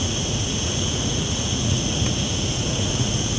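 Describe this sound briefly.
Steady, high-pitched chorus of insects, an even continuous buzz.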